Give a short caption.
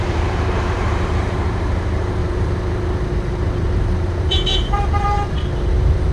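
Steady low rumble of idling traffic, heard from inside a car.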